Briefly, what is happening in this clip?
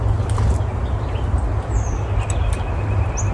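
Wild songbirds calling around a backyard suet feeder.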